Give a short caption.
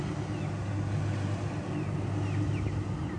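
Kubota DC60 combine harvester's diesel engine running steadily under load as the machine cuts ripe rice, a constant low hum. Short high chirps are scattered over it.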